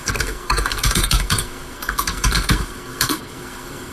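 Typing on a computer keyboard: a run of quick keystrokes at uneven spacing, stopping shortly before the end.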